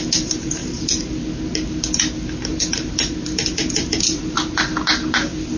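Light, irregular clicks and taps of a metal tool and small parts against the aluminium body of a Honeywell VR9205 gas valve as it is taken apart by hand, over a faint steady hum.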